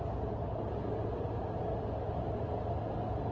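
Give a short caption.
Steady interior running noise of a Guangzhou Metro Line 7 train travelling between stations: a low rumble of wheels on rail with a faint steady hum, heard from inside the carriage.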